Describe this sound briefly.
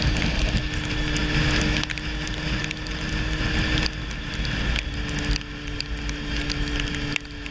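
Motorcycle engine running steadily at road speed, with a constant rush of wind and road noise.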